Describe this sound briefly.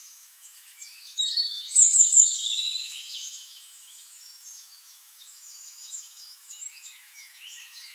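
Small birds singing and chirping, several high, trilling calls overlapping.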